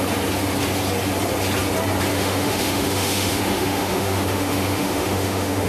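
Steady low machine hum with an even hiss over it, the constant background noise of a working kitchen, with a few faint clicks.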